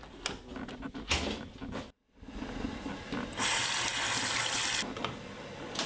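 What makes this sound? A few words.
faucet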